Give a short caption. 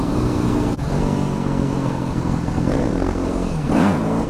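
Yamaha YZ250F dirt bike's 250 cc four-stroke single-cylinder engine, heard from the rider's seat with wind on the microphone, accelerating and shifting up through the gears, its pitch climbing and falling back with each shift.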